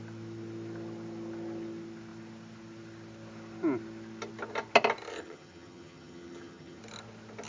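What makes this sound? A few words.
ratchet wrench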